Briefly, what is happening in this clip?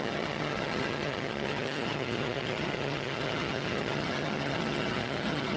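Steady rush of riding wind buffeting the microphone on a moving Honda Click 160 scooter, with the small single-cylinder engine and the road noise running underneath.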